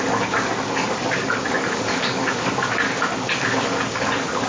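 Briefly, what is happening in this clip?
Pot of vegetable soup simmering on the stove: faint, irregular small bubbling pops and ticks.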